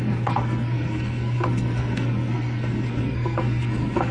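Raw seasoned potato fries being handled and tossed by hand, giving a few scattered soft clicks and knocks over a steady low hum.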